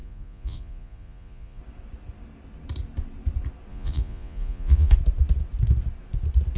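A few single clicks, then about five seconds in a quick run of typing on a computer keyboard, about two seconds long.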